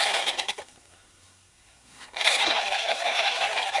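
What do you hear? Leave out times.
Sugar glider crabbing.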